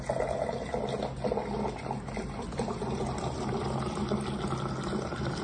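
Water pouring in a steady stream from an Electrolux countertop water dispenser into a plastic cup, the filling note climbing slowly as the cup fills.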